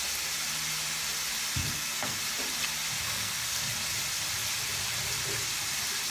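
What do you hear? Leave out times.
Chicken pieces frying in oil in a pan, a steady sizzle.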